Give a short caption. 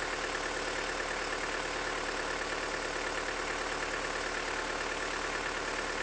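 Chevrolet Colorado ZR2's 2.8-litre Duramax four-cylinder turbodiesel idling steadily shortly after a cold start at about −3 °F, with no block heater and only the glow plugs used.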